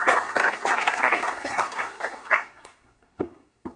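A roomful of people applauding, a dense patter of many hands clapping that dies away about three seconds in, followed by a couple of short knocks.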